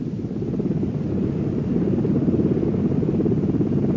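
Sikorsky H-53 helicopter in flight: a low, fluttering rumble of rotor and engine noise that fades in over the first couple of seconds, then runs steadily.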